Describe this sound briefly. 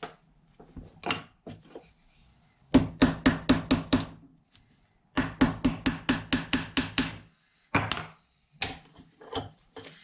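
A small metal part worked in a steel bench vise.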